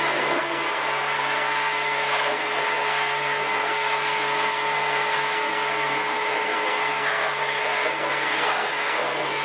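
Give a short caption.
Pressure washer running steadily: a constant motor whine over the hiss of the high-pressure water jet spraying across the engine bay.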